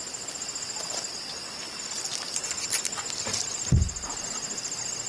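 Insects trilling steadily in a high, pulsing buzz. A few faint clicks come about two and a half seconds in, and a sudden dull low thump about three and a half seconds in is the loudest sound.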